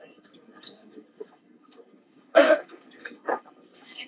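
Low murmuring and whispering from a roomful of children, broken about two and a half seconds in by one loud, short burst of sound close to the microphone and a smaller one about a second later.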